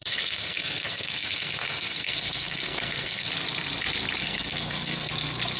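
Bánh xèo frying in a hot pan: a steady sizzle with frequent crackles and pops, starting abruptly just after the start.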